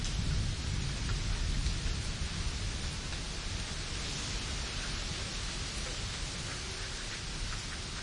Suburb ambience, light rain, raindrops on concrete, heavy wind, thunders. Recording was made with 3DIO + Sound Devices Mix Pre 10 II.